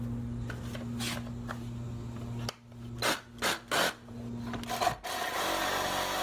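Reciprocating saw with a metal-cutting blade starting up about five seconds in and sawing into a mini bike's metal frame brace at the weld, a steady loud rasp. Before it, a few sharp knocks as the saw is brought up against the frame tubing.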